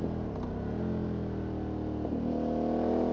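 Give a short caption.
KTM 1190's V-twin through a Remus aftermarket exhaust, heard from the rider's seat while underway.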